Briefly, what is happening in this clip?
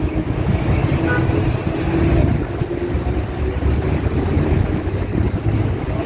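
Steady city street traffic noise: cars running past on the roads.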